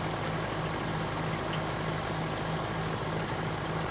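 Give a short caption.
Small vintage tractor engine running steadily under load while pulling a mounted plough.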